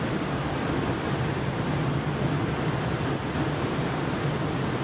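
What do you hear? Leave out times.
Boeing 929 Jetfoil running foilborne past, its Allison gas turbines and waterjets making a steady rushing noise with a low hum underneath, mixed with the hiss of its spray.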